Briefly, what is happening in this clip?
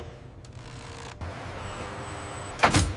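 Factory machinery hum.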